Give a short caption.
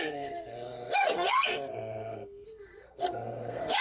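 A dog whining and yelping in four bouts. Each bout is a run of short cries over a steadier, lower whine.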